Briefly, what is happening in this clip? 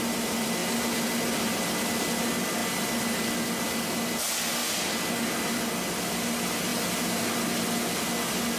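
Steady, even hiss of factory machinery running, with a low hum and a faint high whine held on one pitch.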